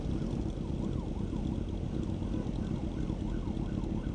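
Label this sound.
ambulance siren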